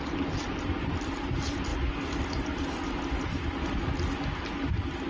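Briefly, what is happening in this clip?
Fingers kneading and mixing soft rice with potato-paneer curry on a steel plate.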